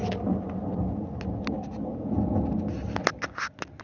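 Recorded thunder rumbling from the storm cloud lamp's speaker, fading out about three seconds in, followed by a few sharp clicks near the end.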